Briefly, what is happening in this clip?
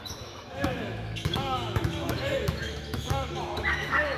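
Basketball shoes squeaking on a hardwood gym floor in many short chirps that rise and fall in pitch, with a basketball bouncing in sharp knocks, in a large echoing gym.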